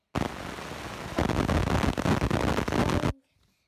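Loud scraping, rustling handling noise as the phone is moved and its microphone rubs against fabric or fingers. It starts suddenly, gets louder about halfway through, and cuts off suddenly just after three seconds in.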